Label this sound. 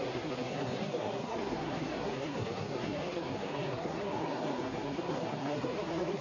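train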